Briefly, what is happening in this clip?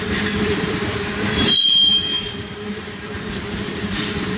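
Freight train of tank cars rolling past at close range: a steady rumble of steel wheels on rail with repeated clicks over the rail joints and intermittent high-pitched wheel squeal.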